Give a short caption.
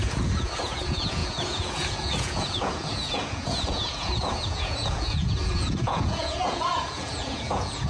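Farmyard chickens clucking amid a constant stream of short, high, falling chirps, with a few scattered knocks.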